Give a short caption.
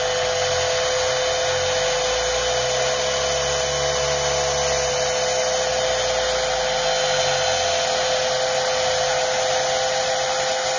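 Spindle motor of a homemade CNC router running at a steady high whine while its bit cuts grooves into plywood. Lower motor tones underneath rise and fall in slow sweeps as the machine moves the bit along curves.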